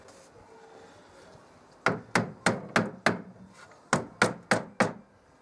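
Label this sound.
wood knocking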